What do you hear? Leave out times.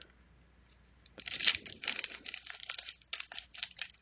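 A 1991 Fleer basketball card pack's wax-paper wrapper being torn open and pulled apart.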